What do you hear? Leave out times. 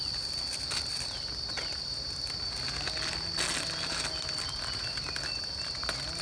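A steady high-pitched insect drone, with scattered clicks and crinkles as instant-noodle packets are torn open and handled by a wood fire. A few faint drawn-out calls rise and fall in pitch now and then.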